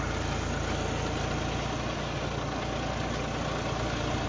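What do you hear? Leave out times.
John Deere 5050E tractor's three-cylinder diesel engine running steadily under load while pulling a cassava planter, growing gradually louder as it approaches.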